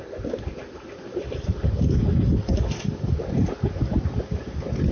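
Ride-on 7.5-inch gauge backyard train rolling along its track: an uneven low rumble with wind buffeting the microphone, and a couple of sharp clicks about three seconds in.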